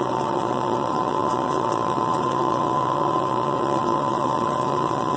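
8-inch CabKing all-diamond lapidary machine running with a steady hum from its motor and spinning diamond wheels, while its water pump feeds water to the wheels.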